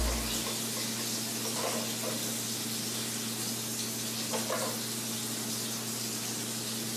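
Steady faint sizzle of small rockfish pan-frying in oil, over a steady low hum, with a few soft ticks.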